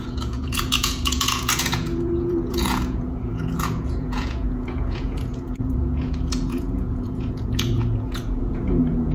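Close-up crunching and chewing of a tortilla chip, the loudest crunches about a half to one and a half seconds in, then scattered softer crunches as the chewing goes on.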